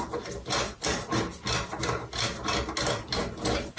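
A screwdriver tightening the screw of a cartridge puller tool fitted on a Moen 1225 faucet cartridge. It makes a run of short scraping, rasping strokes, about three a second.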